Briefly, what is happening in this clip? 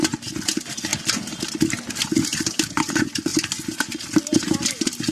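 Salted climbing perch (koi fish) thrashing in a pot.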